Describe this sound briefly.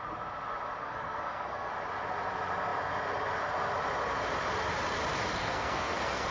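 Siemens Desiro electric multiple unit (OSE class 460) approaching out of a tunnel and passing, its wheels running on the rails.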